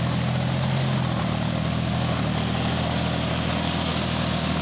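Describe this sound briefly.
John Deere tractor's diesel engine running steadily while pulling a rotary tiller through a flooded paddy field, with a broad hiss of churning water and mud over the engine.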